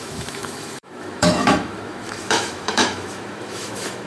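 Frying sizzle for about a second, then a frying pan and its utensils knocking and clinking against a plate as the cooked bread-and-egg omelette is turned out: about half a dozen sharp clatters over three seconds, the loudest two close together near the start.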